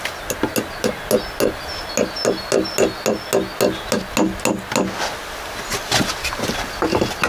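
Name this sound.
hammer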